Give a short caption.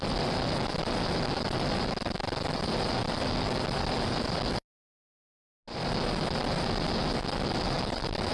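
Steady road and wind noise inside a moving car, picked up by a dashcam.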